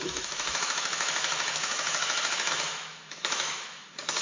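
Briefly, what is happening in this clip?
Impact wrench hammering in quick, even rattling blows.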